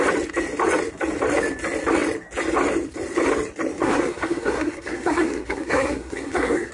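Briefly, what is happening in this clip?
Hand-milking a cow.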